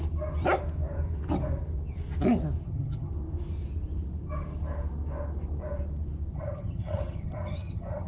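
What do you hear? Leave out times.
A puppy giving many short yips and whines throughout.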